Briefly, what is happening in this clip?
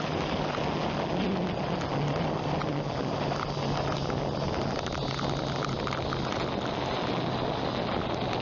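Zipline trolley pulleys running along the steel cable, a steady whirring hum whose pitch slowly drops, mixed with wind rushing over the microphone as the rider travels down the line.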